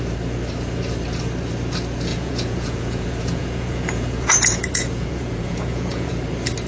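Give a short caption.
A few sharp metal-on-metal clinks of small steel hand tools against the lathe's steel parts.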